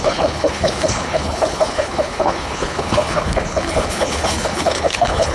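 Chickens clucking in a quick, steady run of short calls, about five a second, with a couple of light clicks about four and a half seconds in.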